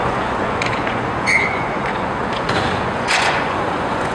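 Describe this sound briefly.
Inline roller hockey in play: a steady rolling rumble of skate wheels on the rink floor, broken by scattered sharp clacks of sticks and puck.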